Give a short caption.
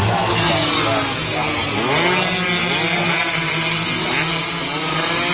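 Several 116cc racing motorcycles revving hard as they pass close by and run through a corner. Their overlapping engine notes repeatedly climb and drop in pitch.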